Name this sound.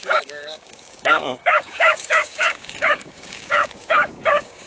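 dog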